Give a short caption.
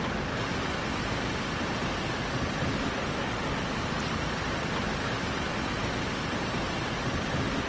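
Steady city street traffic noise: a constant low rumble of vehicle engines and road noise, without any single vehicle standing out.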